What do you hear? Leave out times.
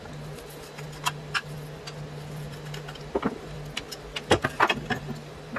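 Irregular clicks and clacks of a telephone bell set being taken apart by hand.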